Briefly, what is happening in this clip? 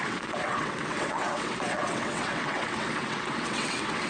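Thick chili sauce bubbling and sizzling in a cast-iron skillet while a wooden spoon stirs it, with small pops and a few sharper clicks against the pan.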